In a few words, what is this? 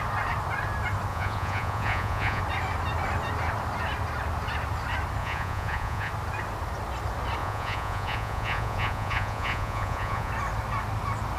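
wild turkey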